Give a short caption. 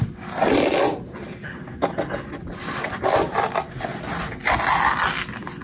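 White paper seal being peeled and torn off the mouth of a new cornstarch container, in several short tearing bursts.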